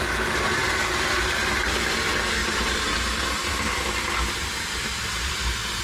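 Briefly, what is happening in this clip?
Water thrown into the steam cannons of a hot Technolit Avangard P2 Uragan sauna stove, flashing into steam with a rushing hiss.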